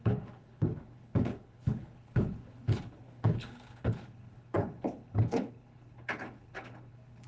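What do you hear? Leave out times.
Irregular wooden knocks and clatter as wooden tack strips are handled and set down on bare wooden stair treads, mixed with footsteps on the steps.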